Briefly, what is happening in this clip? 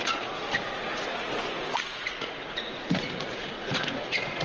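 Indoor arena crowd murmur.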